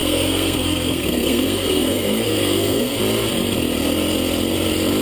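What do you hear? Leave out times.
KTM 530 EXC trail bike's single-cylinder four-stroke engine running under way on a dirt trail, its revs rising and falling again and again as the throttle is worked.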